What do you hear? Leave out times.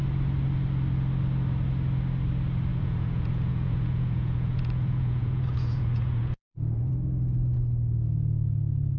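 BMW E39 540i's 4.4-litre V8, fitted with the older 4.0 V8 intake manifold, heard from inside the cabin while driving at highway speed: a steady engine drone with tyre and road noise.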